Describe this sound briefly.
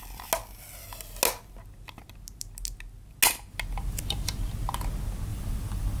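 Fingers and nails handling a clear plastic sticky-tape dispenser.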